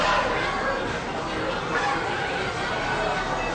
Kansas State Fairgrounds, E 20th Ave, Hutchinson, KS, USA - Northwest Corner, Poultry Building
An Old English Game fowl (black breasted) talks. Other poultry are heard in the background. Stereo mics (Audiotalaia-Primo ECM 172), recorded via Olympus LS-10.
9 September 2017